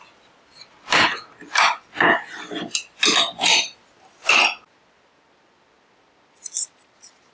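Paracord being pulled and handled on a wooden paracord jig: about six short, sharp scraping clatters in quick succession, then a few faint rustles near the end.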